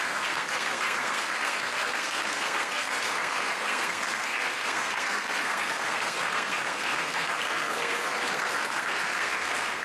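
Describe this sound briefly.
Concert audience applauding steadily, a dense even clapping.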